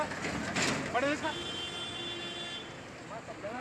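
A vehicle horn sounds one steady note, held for about a second and a half, with people's voices before and after it.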